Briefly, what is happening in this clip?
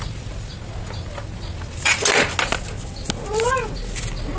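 Domestic cats mating.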